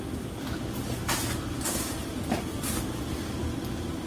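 Seasoning shaken from a spice shaker over food in a pot: a few short hissing shakes about half a second to a second apart, with a click in the middle, over a steady low hum.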